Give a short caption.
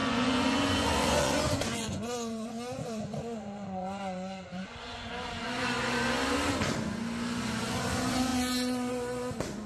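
Rally car engines revving hard as the cars climb a hill-climb road, their pitch rising and falling through gear changes. The sound breaks off sharply a few times as separate passes follow one another.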